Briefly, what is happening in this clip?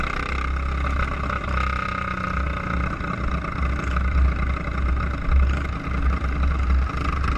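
Racing kart's small engine running at speed, heard from onboard with a heavy low rumble.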